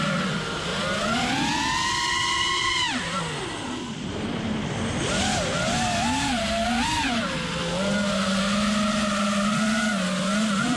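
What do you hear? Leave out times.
FPV freestyle quadcopter's electric motors whining, the pitch rising and falling with every throttle change.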